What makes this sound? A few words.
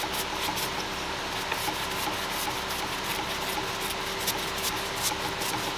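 paintbrush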